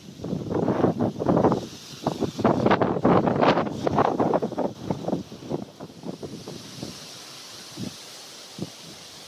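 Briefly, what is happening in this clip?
Wind buffeting the microphone in uneven gusts.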